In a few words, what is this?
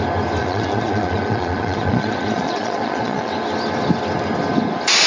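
diesel locomotive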